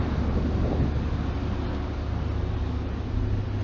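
Steady low rumble of wind buffeting the microphone, over the noise of street traffic.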